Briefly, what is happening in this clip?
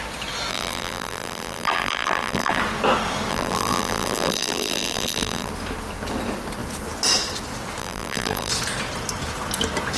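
Metal clinks and scrapes as gloved hands pull the oil strainer plate, strainer and gaskets off the bottom of an air-cooled VW Type 1 engine, with oil dripping into a drain tray.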